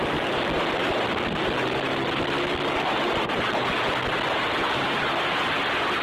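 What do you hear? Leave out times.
Four-wheeler engine running as it rides along.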